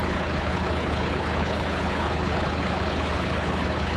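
A heavy engine idling with a steady, even low hum.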